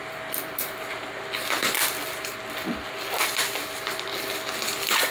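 Clear plastic wrap and black bubble wrap crinkling and crackling as they are picked at and pulled off a parcel, in short scattered crackles a second or two apart.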